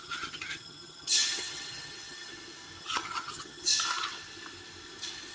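A kitchen utensil scraping and clinking against cookware a handful of times while tomato paste is scooped into the pot, over a steady low background hum.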